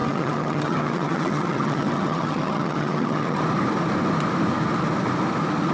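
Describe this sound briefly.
Rain and wet-road noise heard inside a moving car's cabin.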